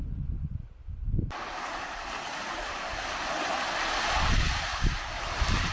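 Low wind rumble on the microphone, then from about one and a half seconds in, sea waves washing into a rocky cove and swirling around the boulders, with gusts of wind buffeting the microphone.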